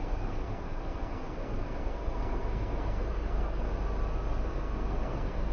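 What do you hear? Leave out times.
A Mumbai Metro Line 2A/7 train running, heard from inside the carriage: a steady low rumble and rush of the wheels on the track, with a faint whine now and then.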